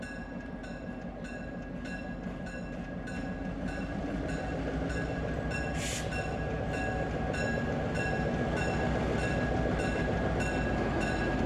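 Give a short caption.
EMD GP7 diesel locomotive's bell ringing steadily in even, repeated strokes over the rumble of its diesel engine, which grows louder as the locomotive rolls closer at low speed.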